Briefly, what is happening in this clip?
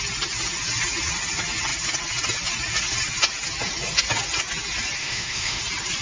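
Flour-dusted Atlantic herring sizzling in hot oil in a frying pan: a steady hiss with small crackles and pops.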